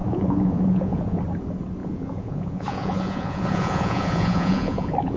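Underwater ambience: a steady low drone, joined a little past two and a half seconds in by a hiss that cuts off just before the end.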